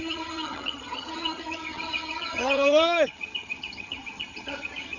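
Rapid, evenly repeated high chirping, about five chirps a second, over a faint background of voices. About halfway through, a louder drawn-out call of under a second rises slightly in pitch, then drops off and stops.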